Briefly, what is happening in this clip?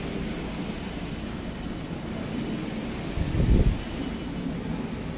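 Steady low rumbling background noise.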